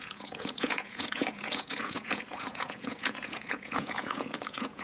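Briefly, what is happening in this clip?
Close-miked wet chewing of soft instant noodles and kelp in broth, with small wet smacking clicks.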